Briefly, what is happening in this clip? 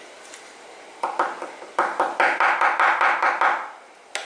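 A metal nail clipper being handled on a wooden table.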